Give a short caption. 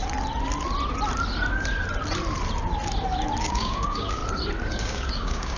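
Emergency vehicle siren in a slow wail.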